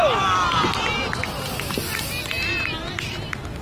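Several people shouting and calling out across an outdoor soccer field during play, in short rising-and-falling cries, with a scatter of short sharp knocks among them.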